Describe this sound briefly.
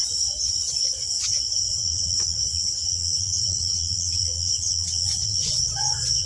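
Insects chirring in a steady, high, finely pulsing drone, with scattered light clicks and knocks.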